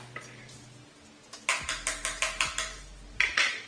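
Makeup brush tapped against the hard edge of an eyeshadow palette to knock off excess powder: a quick run of about eight sharp clicks, then one more near the end.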